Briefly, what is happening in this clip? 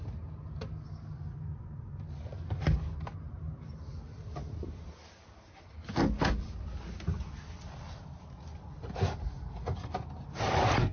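Camper refrigerator and cabinet doors being opened and shut by hand: a string of knocks and latch clicks.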